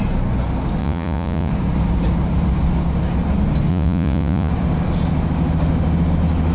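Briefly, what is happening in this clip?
Interior running noise of a diesel railcar under way: a steady low engine hum over rail rumble.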